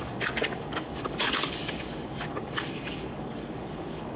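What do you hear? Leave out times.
Hands handling MacBook Pro packaging and accessories: scattered small clicks, taps and rustles.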